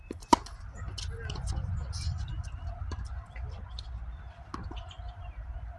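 Tennis court sounds: one sharp pop of a tennis ball about half a second in, over a steady low rumble of wind on the microphone and faint scattered ticks.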